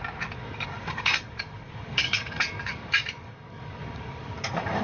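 Steel burn pot plates of a biomass furnace clinking and scraping against each other and the metal housing as they are handled and lifted out, with about five sharp clinks over a steady low hum.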